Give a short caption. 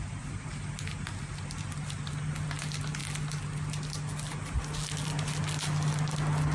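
Thin plastic film wrapper crinkling and tearing as it is peeled off a bath bomb.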